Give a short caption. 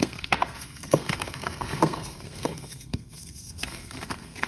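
Blocks of chalk being crushed and crumbled by hand: an irregular run of crisp cracks and crunches, with a few sharper snaps among them.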